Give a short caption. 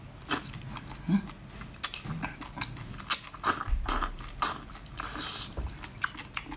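Close-mic eating sounds from spicy seafood: wet chewing, sucking and lip smacks, with many short sharp clicks and a few longer slurps.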